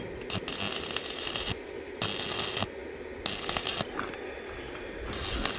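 Stick-welding arc on steel square tubing, crackling and sizzling in four separate bursts of about half a second to a second each, with short breaks between.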